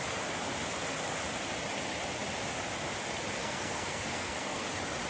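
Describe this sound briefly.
Steady rush of water pouring over a small falls, a dense hiss with no pauses.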